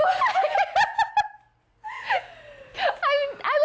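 Women laughing and giggling in short bursts, breaking off suddenly for a moment about halfway before starting up again.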